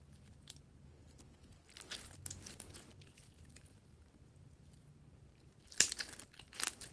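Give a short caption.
Hands squeezing slime.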